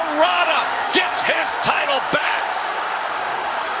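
Boxing arena crowd noise after a TKO stoppage: a steady roar of cheering, with excited shouting voices and several sharp bangs or claps in the first two and a half seconds, then only the even crowd roar.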